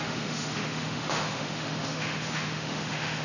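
Steady mechanical hum and hiss of a running household machine, with one light knock about a second in.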